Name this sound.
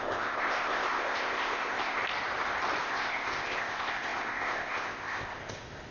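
crowd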